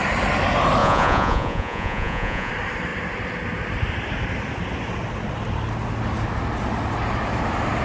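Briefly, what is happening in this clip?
Road traffic: cars passing one after another, each swelling and fading away, about five pass-bys.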